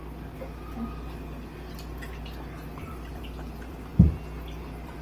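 Fish sauce dripping slowly from a small-holed bottle into a pot of beef broth: faint small drips and ticks over a steady low hum. A single short, heavy low thump sounds about three-quarters of the way through.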